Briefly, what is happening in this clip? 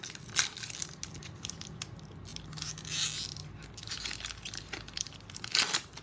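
Foil Magic: The Gathering booster pack wrapper crinkling and tearing as it is handled and opened. It makes a run of sharp crackles.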